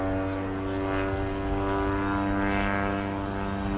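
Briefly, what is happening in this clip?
Engine of a propeller-driven RC tow plane running at a steady, constant pitch.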